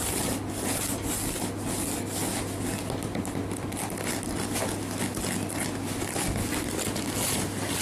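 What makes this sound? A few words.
scratching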